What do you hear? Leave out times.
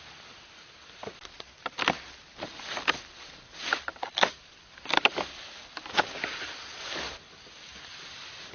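Tall grass swishing and rustling in irregular strokes as a person walks through it, the stalks brushing against his legs and a coil of plastic pipe carried on his shoulder.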